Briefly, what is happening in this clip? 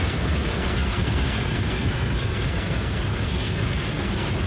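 A Siemens ER20CF Eurorunner diesel locomotive gives a short single-note horn blast, the loudest sound here.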